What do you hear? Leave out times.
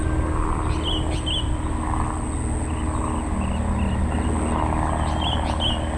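Steady low hum of a distant engine.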